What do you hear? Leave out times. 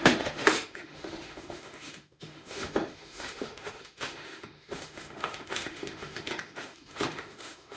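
Brown paper parcel wrapping rustling and crinkling, with irregular scratching as a knife slits the paper.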